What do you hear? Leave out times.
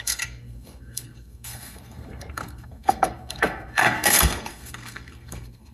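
Metal wrench clicking and clinking on the bolts of a car's clutch pressure plate as they are loosened one by one around the plate, in scattered short taps.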